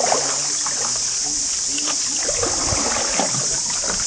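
Canoe paddling on a calm river: the paddle dipping and water splashing against the boat, over a steady high-pitched hiss that drops away near the end.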